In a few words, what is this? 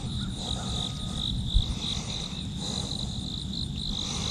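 insect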